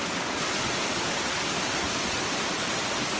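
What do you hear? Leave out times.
Stream water pouring down a small rocky cascade: a steady, even rush of falling water.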